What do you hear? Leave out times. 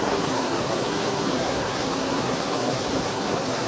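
Mountain creek running over a small rocky cascade: a steady, unbroken rush of water.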